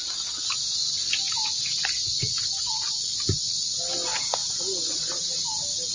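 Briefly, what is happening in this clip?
Steady high-pitched drone of insects in the forest, with scattered short, faint chirps and squeaks over it.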